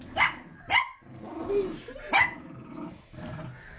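Dogs growling in play during a tug-of-war over a toy, with three sharp barks in the first half and a low growl running between them.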